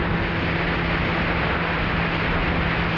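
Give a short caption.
Motorcycle engine running at steady cruising speed on a country road, largely buried under loud wind rushing over the camera microphone. The engine note rises slowly.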